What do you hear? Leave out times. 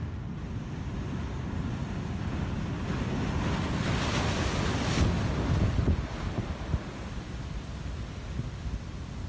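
Surf breaking and washing over shoreline rocks, with wind buffeting the microphone.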